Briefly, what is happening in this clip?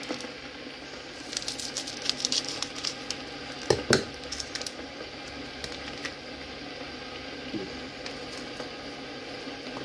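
Foil sachet of instant latte powder crinkling as it is handled and torn open: a run of sharp crackles.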